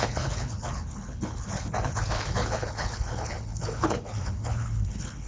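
Six-week-old standard poodle puppies tussling and scrambling over each other on raised dog cots, with scattered scuffles and clicks and a couple of brief, faint puppy whines.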